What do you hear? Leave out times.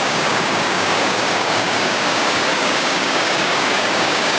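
Small rocky stream rushing and splashing over stones close to the microphone.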